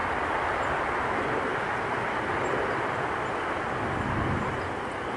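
Steady outdoor background noise with no distinct events, plus a few faint, very short high peeps, two of them close together near the end.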